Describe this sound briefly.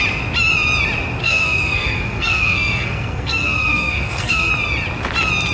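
A bird of prey calling from a tree.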